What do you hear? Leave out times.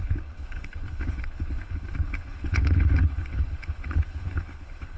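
Wind buffeting the microphone of a bicycle-mounted action camera as the bike rides over rough, cracked asphalt, making a continuous low rumble. A few sharp knocks come as the bike jolts over bumps.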